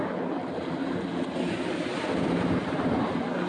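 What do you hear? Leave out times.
Small waves washing around in shallow surf, with wind on the microphone and a faint steady low drone underneath.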